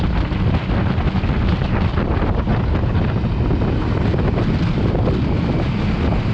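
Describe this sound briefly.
Motorcycle engine running steadily at cruising speed, under heavy wind noise on the microphone.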